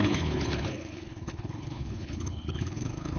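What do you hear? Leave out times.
Motorcycle engine labouring over a rough, rocky dirt track.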